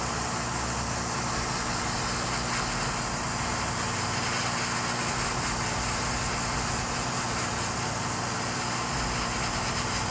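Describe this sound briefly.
Airbrush spraying paint, a steady hiss over the constant hum of an electric motor running.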